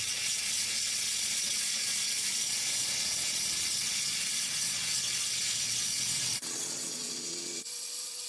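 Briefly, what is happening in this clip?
Handheld rotary die grinder with a burr, running at speed and cutting into the cast-aluminium crankcase of a Honda PCX, in several short bursts. It makes a loud, steady high-pitched grinding whine.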